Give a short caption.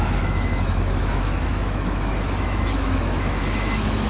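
Heavy diesel earthmoving machinery running with a loud low rumble, its reversing alarm beeping in a steady high on-off pattern the whole time. There are a few sharp knocks now and then.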